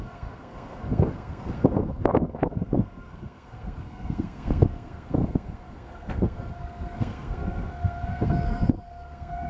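Wind gusting against the microphone in uneven rumbling buffets, over a steady high tone that grows louder near the end.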